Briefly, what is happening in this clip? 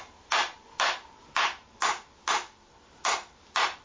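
Tok Sen hammer massage.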